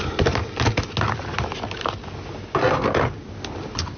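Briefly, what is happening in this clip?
Paper and clear plastic packaging rustling and crinkling as a die set's paper insert is slid back into its plastic sleeve.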